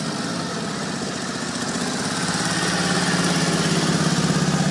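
Vintage Harley-Davidson motorcycle engines running with a steady, rapid beat, growing louder from about two seconds in.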